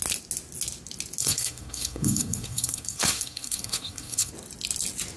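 Yellow tape and plastic wrap being peeled by hand off a LiPo battery pack: intermittent crackling and tearing, with one sharp click about three seconds in.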